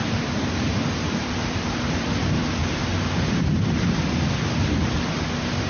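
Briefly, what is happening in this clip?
Thunder over steady heavy rain.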